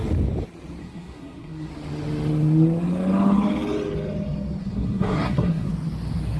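Ferrari 812 Superfast's V12 engine revving up as the car pulls past at low speed, its note rising in pitch and loudest about three seconds in. A car horn gives a brief toot about five seconds in.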